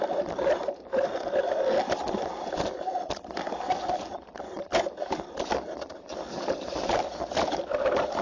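Mountain bike riding fast down a rough dirt trail: a continuous rush and rattle of tyres and bike, broken by frequent sharp knocks as it hits bumps and roots, picked up by an on-board camera.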